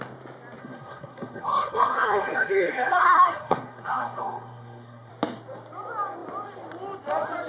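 Young footballers' voices shouting and calling out, with two sharp thuds of the football being kicked, one just before halfway and another a couple of seconds later.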